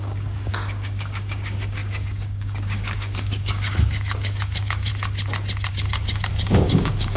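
A raccoon moving right against the microphone: rapid soft rustling and snuffling noises, several a second, with two dull thumps, over a steady low electrical hum.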